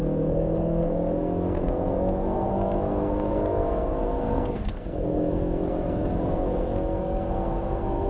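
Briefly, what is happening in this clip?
A turbocharged four-cylinder hot-hatch engine under full-throttle acceleration from about 40 to over 230 km/h. Its pitch climbs steadily.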